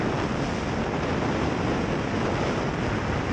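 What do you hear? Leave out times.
Steady wind rush buffeting the microphone of a camera mounted on a snowmobile riding fast, with the snowmobile's engine running underneath.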